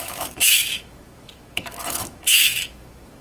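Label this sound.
toy packaging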